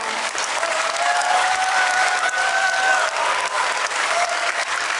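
Audience applauding steadily, dense clapping.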